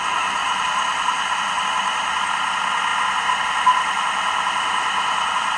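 Steady hiss with no speech, and a brief click about four seconds in.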